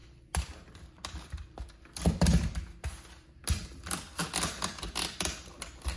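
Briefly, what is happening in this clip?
Scale-model Plymouth Prowler toy car being crushed under a high-heeled sandal: a series of sharp cracks, snaps and thunks as its parts break.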